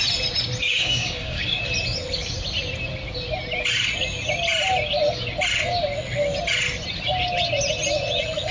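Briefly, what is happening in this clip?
A morning chorus of many songbirds singing and calling over one another: short chirps, whistles and trills.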